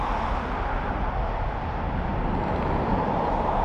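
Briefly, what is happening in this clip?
Airliner engines running loud, swelling and easing several times, under heavy wind rumble on the microphone.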